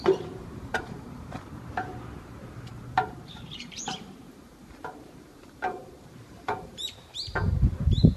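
A toddler's footsteps climbing playground stair treads: a series of light knocks about one a second, with a few short high chirps among them. Near the end a loud low rumble from the microphone starts.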